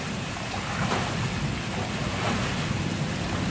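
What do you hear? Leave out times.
Heavy rain falling steadily on a flooded concrete courtyard.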